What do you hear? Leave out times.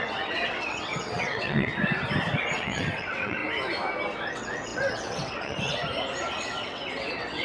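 White-rumped shamas singing in a songbird contest: a dense, unbroken mix of overlapping whistles and chirps from several caged birds at once.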